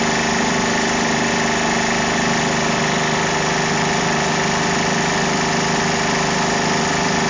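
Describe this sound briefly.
Hatz E95 air-cooled diesel engine running steadily and loudly at an even speed.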